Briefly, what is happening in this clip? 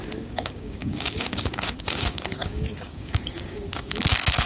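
Foil wrapper of a 2001-02 Pacific Adrenaline hockey card pack being torn open and crinkled.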